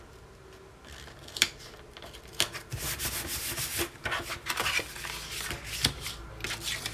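Hands pressing and rubbing a sheet of designer paper flat onto glued cardstock: paper rubbing and rustling, with a few sharp clicks, starting about half a second in.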